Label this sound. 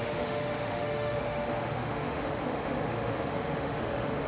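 diesel locomotive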